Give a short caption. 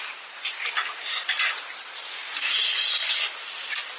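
A metal spoon clinking and scraping against a steel plate, with many small taps and clicks.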